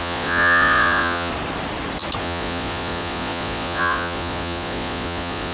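A large-billed crow cawing: one drawn-out caw about half a second in and a shorter caw about four seconds in. Two sharp clicks, louder than the calls, come about two seconds in.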